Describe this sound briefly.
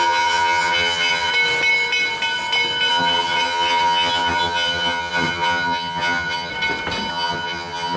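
Pennsylvania Railroad 643, a 0-6-0 steam switcher, hissing steam.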